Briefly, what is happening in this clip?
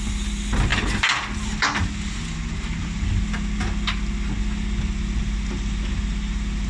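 Refuse truck idling with a steady low hum while its Terberg OmniDEL rear bin lift tips plastic wheelie bins, with repeated knocks and clatters of bins against the lift and bin lids slamming.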